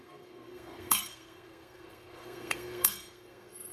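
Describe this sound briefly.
Hammer striking a punch to drive the upper bearing holder into a Flygt 3152 pump's stator housing.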